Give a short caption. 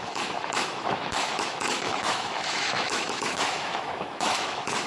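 Fireworks going off.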